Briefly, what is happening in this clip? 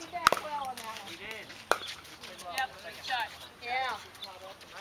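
Pickleball rally.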